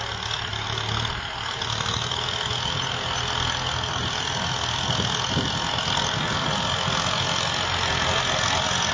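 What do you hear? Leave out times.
Farm tractor's diesel engine running under load while ploughing.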